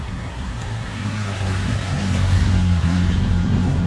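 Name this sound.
car engine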